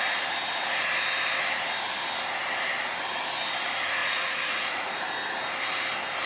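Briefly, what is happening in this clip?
Cordless stick vacuum cleaner switched on.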